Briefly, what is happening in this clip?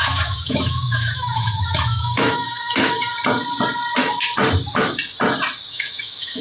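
Hot oil sizzling and crackling around battered chicken pieces frying in a pan, with sharp clicks of tongs against the pan and chicken as the pieces are turned.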